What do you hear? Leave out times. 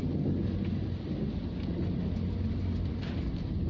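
Steady car engine and road noise heard from inside the cabin, with a low hum that shifts a little as the car moves, and rain on the car.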